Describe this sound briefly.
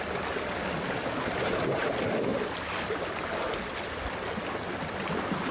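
Small ocean waves lapping and splashing at the shore.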